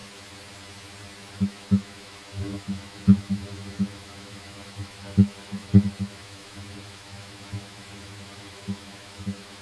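Steady electrical mains hum from the recording microphone, with a scatter of short, irregular low knocks from keyboard typing and mouse clicks picked up through it.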